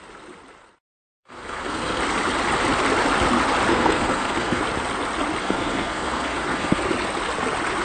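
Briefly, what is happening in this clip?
Steady rush of falling water, as from a pool's waterfall or spa spillover.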